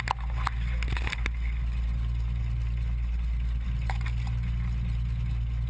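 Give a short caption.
Floatplane's engine running steadily at taxi power as a low drone, with reeds repeatedly brushing and scraping against the camera and floats.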